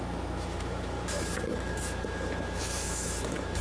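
Sliced yellow squash swept by hand off a wooden cutting board into a stainless steel bowl of flour: soft scraping and brushing with a few light clicks, over a steady low hum.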